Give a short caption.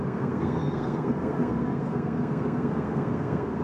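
Steady cabin noise of an Airbus A321 airliner in flight: a continuous roar of jet engines and airflow.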